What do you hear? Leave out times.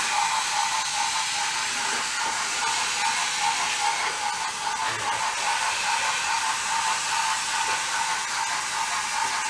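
Small battery-powered toy train motors whirring steadily as the trains run on wooden track, a constant high whine with a hiss over it and a few faint clicks.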